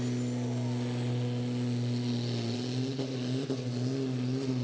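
Farm-class pulling tractor's diesel engine running flat out under heavy load as it drags a weight sled, a loud steady drone whose pitch wavers slightly in the second half. A faint high whine rises over the first couple of seconds.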